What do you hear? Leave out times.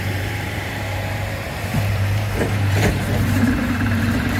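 Train locomotive running at a steady low hum.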